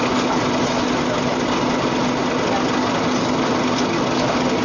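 Four-cylinder Detroit Diesel Series 50 engine of a Nova-RTS city bus running steadily, heard from aboard the bus, with a constant hum that holds one pitch throughout.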